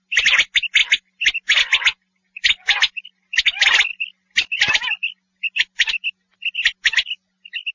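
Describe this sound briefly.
Common quail calling over and over in quick runs of sharp, high notes.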